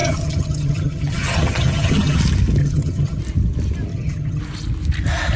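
Water splashing and dripping off a man as he climbs out of an ice-water stock tank, with wind rumbling on the microphone. A brief voice is heard near the start and again at the end.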